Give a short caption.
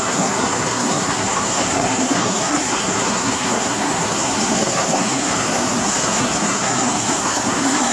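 Steady rushing background noise with a faint low hum.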